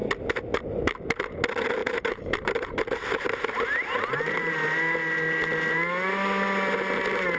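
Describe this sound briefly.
An FPV model aircraft's motor and propeller, heard from the onboard camera with heavy wind rush and buffeting.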